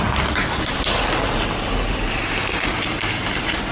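Clear protective plastic film being peeled off the glass of a new camper-van window: soft crackling with scattered small clicks as the film comes away.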